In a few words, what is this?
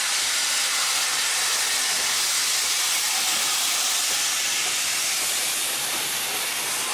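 steam locomotive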